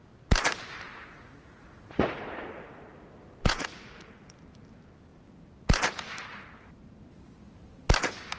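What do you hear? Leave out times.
Ruger 10/22 semi-auto .22 LR rifle firing Federal 1200 fps high-velocity rounds.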